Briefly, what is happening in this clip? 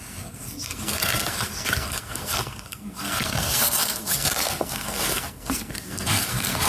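Paperboard cosmetic box and its card insert being handled, rustling and scraping irregularly as the plastic cleansing-balm jar is taken out.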